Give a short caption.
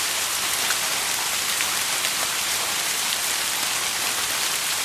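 Steady rain ambience, an even hiss of falling rain, with a few faint ticks now and then.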